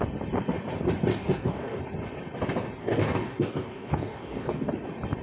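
Wheels of the moving Charminar Express passenger coaches clattering over the track: a steady rumble with irregular clicks and knocks, bunched into short clusters a few times.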